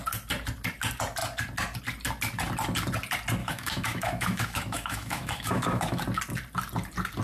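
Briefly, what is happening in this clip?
Diced ham and onion sizzling in a stainless saucepan as a wooden spoon stirs them.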